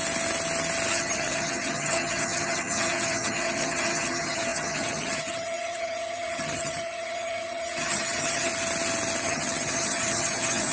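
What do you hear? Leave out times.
Vacuum cleaner running with a steady whine, its hose held to a LEGO inline-two vacuum engine that it drives, with a rapid clattering of plastic parts underneath.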